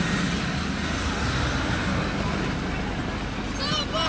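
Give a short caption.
Shouting voices over a steady rumbling noise.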